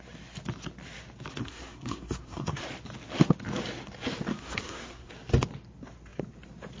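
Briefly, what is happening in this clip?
Cardboard packaging being handled by hand: irregular rustling and scraping of cardboard boxes, broken by many sharp knocks and taps.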